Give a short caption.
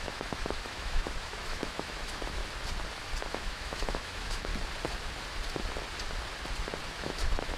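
Heavy tropical rain falling steadily on dense rainforest foliage, with many close, sharp drop hits through the constant hiss.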